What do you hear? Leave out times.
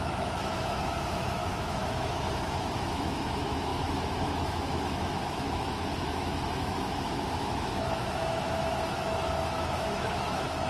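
Tokyo Metro 05 series subway train with Mitsubishi IGBT VVVF inverter drive, heard from inside the passenger car.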